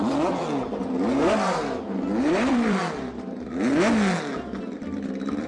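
Air-cooled flat-four engine of a drag-racing Volkswagen Beetle with a long straight exhaust pipe, revved in about four blips, its pitch rising and falling each time.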